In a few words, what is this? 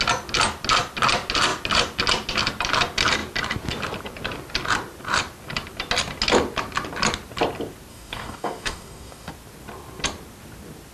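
clamp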